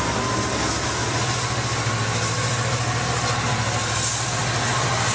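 EMD F59PHI diesel locomotive's two-stroke V12 engine working hard as it shoves a Pacific Surfliner push-pull train out of the station: a loud, steady low drone over the noise of the moving train.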